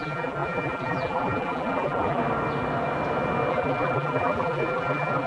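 Metra F40PH-3 diesel-electric locomotive approaching with its train, a steady engine drone that grows gradually louder. A few faint high chirps sound in the first half.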